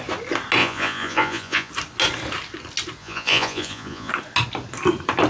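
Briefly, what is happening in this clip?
Spoons and chopsticks clicking and scraping against bowls during a meal, in irregular separate clicks, two of them sharper and louder than the rest.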